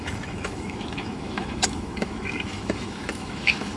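A few soft, scattered clicks and crinkles from a paper food wrapper being handled during eating, over a low steady hum.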